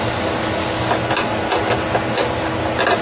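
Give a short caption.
Sharp metallic clicks of a screwdriver and loose screws against a DVD player's sheet-metal case as the case screws are taken out. There are about six irregular clicks, the first the loudest, over a steady faint hum.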